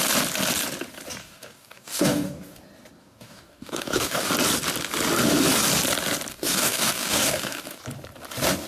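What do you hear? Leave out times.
Broken brick rubble being scraped and loaded into a metal wheelbarrow.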